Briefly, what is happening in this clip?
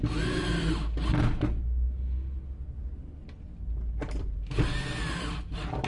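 Cordless drill/driver with a Phillips bit driving screws into the plastic housing of an electric chain sharpener: several short bursts of its motor whine, rising and falling in speed.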